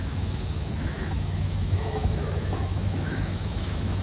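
A steady high-pitched chorus of insects, crickets or katydids, droning without a break over a faint low rumble.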